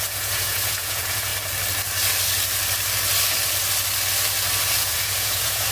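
Onions and green peppers sizzling in sauce in a non-stick kadai, with a wooden spatula stirring and scraping through them, over a steady low hum.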